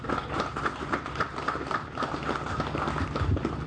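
Scattered clapping from a small audience, irregular claps a few times a second.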